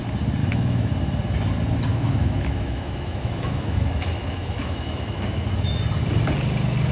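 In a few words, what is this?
traffic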